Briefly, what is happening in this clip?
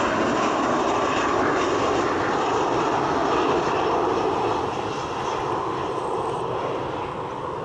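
Boeing 737-800 airliner's CFM56-7B jet engines on final approach.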